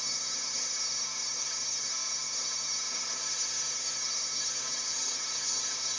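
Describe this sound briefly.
AC TIG welding arc on 3 mm aluminium: a loud, steady buzz while a bead is laid with filler rod.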